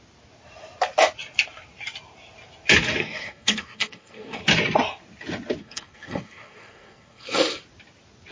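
Scattered light plastic clicks and taps as model train cars are set on the track and coupled by hand, the sharpest about a second in. A short soft hiss comes near the end.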